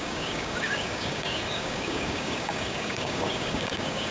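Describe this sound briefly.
African wild dogs twittering in short high chirps, mostly the excited puppy, as they feed on a carcass, with sharp clicks and crackles.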